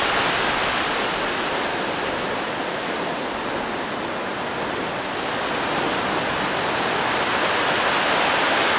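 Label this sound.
ocean waves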